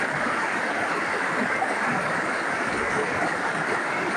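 Overflowing floodwater from a lake rushing over a low edge in a steady, loud pour.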